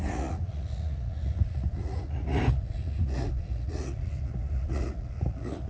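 A man breathing hard close to the microphone: about six short, noisy breaths at uneven spacing, over a steady low rumble.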